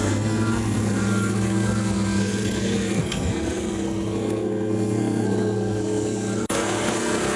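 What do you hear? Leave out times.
Heavy diesel engines running steadily.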